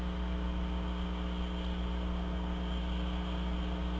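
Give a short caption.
Steady electrical hum in the nest camera's audio feed, made of several steady tones.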